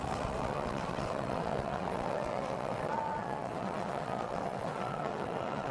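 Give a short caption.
A small train running on the track, with a loud steady rumble and rattle of wheels and cars and a few thin squeals on top.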